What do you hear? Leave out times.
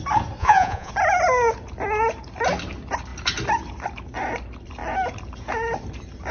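American Bully puppies yelping and whining in many short, mostly falling calls that sometimes overlap as they squabble, with scattered clicks and taps between the calls.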